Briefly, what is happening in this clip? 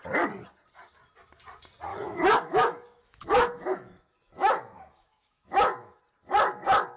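German Shepherd barking: loud barks singly and in quick runs of two or three, with short pauses between, repeated throughout.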